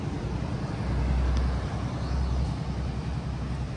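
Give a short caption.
City street traffic: cars passing steadily.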